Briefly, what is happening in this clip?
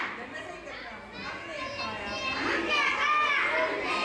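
Many children's voices calling out together in a large hall.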